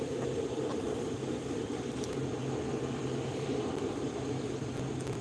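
A steady low mechanical drone, even in level, with a steady low hum under it and a few faint ticks.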